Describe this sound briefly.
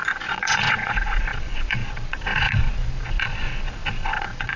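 Handling noise: irregular rustling broken by several sharp clicks and knocks, while a Ducati motorcycle's ignition is switched on, with no engine running.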